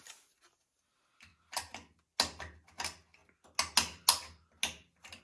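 Hard plastic clicks and knocks as the small plastic access door of a front-load washing machine is fitted back onto its front panel and snapped shut. The clicks start about one and a half seconds in and come irregularly, several a second.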